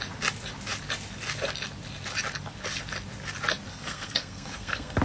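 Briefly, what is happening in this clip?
Close-up chewing of a lettuce and chicken salad.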